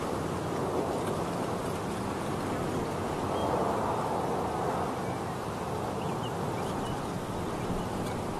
Soundscapes > Nature
Olsztyn Góry Towarne Jura Krakowsko-Częstochowska 2025-06-21 14:48 Field Recording
Mostly wind, flies and traffic noise from the distance. Unfortunatelly track is short, because of people and their noises. I had to change location.
ambience, ambient, birds, field-recording, jura, nature, olsztyn, poland, sound-note, soundscape, wind, zoom-h4n-pro